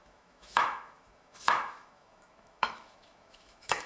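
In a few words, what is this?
knife chopping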